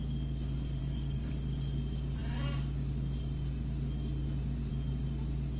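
Steady low hum of background noise, with one brief, faint high-pitched sound about two and a half seconds in.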